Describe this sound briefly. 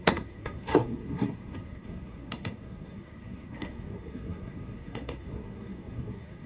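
Laptop keyboard typing.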